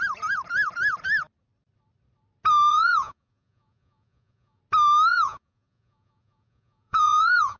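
Asian koel calling: a quick run of about six short, rising whistled notes, then three single loud whistled calls about two seconds apart.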